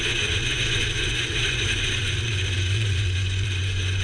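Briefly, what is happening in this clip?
Car driving steadily at road speed: a steady low engine and tyre drone with road hiss, picked up by a camera mounted low on the outside of the vehicle's body.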